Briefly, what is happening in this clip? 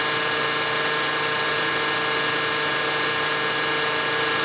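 Bacharach injection-pump test stand running a Bosch VE rotary diesel injection pump as it fires a set of injectors: a steady mechanical whine and drone.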